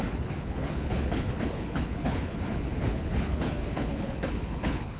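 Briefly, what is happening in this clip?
New York City Subway 7 train cars running on elevated track, the wheels clicking rapidly over rail joints. After a break, a train rumbles in a subway tunnel station as it pulls away.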